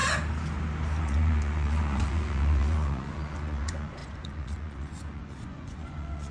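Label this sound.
chicken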